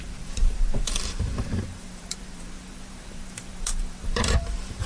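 Small tools handled on a wooden tabletop: a few separate clicks and knocks as needle-nose pliers and metal needles are set down and picked up, the loudest knock about four and a half seconds in.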